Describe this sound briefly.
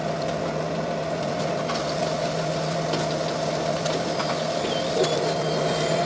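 Tower crane's electric drive heard from the operator's cab: a steady mechanical hum.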